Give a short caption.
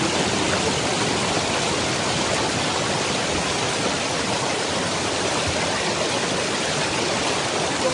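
Cyclone floodwater rushing down stone steps and pouring over a stone wall in a steady, loud rush.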